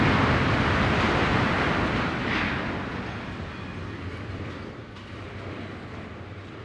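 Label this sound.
building collapse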